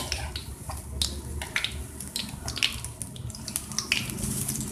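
Goli baje batter balls deep-frying in hot oil in a kadai: a steady sizzle with frequent sharp pops and crackles.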